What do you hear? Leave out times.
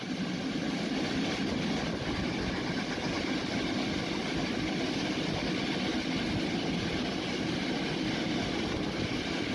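Two steam trains working hard up a steep incline side by side, heard from an open carriage window: the exhaust of the locomotives mixed with the steady running of wheels on rail.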